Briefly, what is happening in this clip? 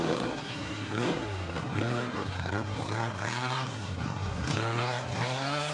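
Mud trucks' engines revving hard through a mud pit, the pitch climbing and dropping again and again as the drivers work the throttle.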